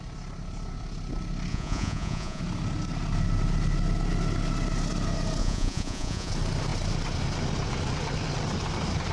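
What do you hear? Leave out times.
Diesel-hauled passenger train passing close by: the locomotive's engine is heard approaching.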